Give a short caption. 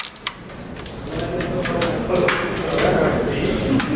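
A carrom shot.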